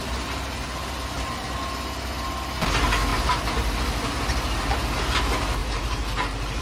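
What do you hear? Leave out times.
Farm tractor's diesel engine running steadily as the tractor drives, heard from inside the cab.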